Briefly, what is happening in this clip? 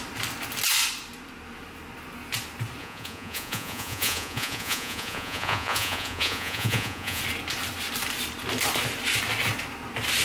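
A clear plastic bag and paper sticker sheets being handled, with repeated crinkling and rustling and sharp crackles.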